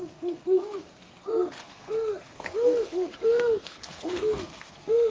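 A rapid, irregular series of short hooting animal calls, each rising and then falling in pitch, some overlapping as if from more than one animal.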